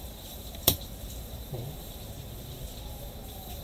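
A plastic opening pick prying along the edge of a phone's case, with one sharp click about a second in, over a steady background hiss and hum.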